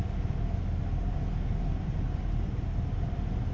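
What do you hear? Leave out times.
A steady low rumble with a faint constant hum above it, an unchanging machine-like background drone; no separate sound of the blade cutting the belt stands out.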